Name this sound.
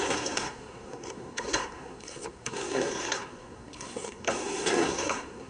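telephone crank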